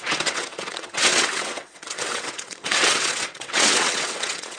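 Sheets of plain newsprint packing paper rustling and crinkling as they are pulled over, crumpled and folded around a stack of china plates, with louder surges about a second in and again around three seconds in.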